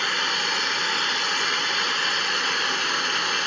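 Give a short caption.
Hand-held gas soldering torch burning with a steady hiss, its flame heating a copper pipe fitting to sweat a solder joint.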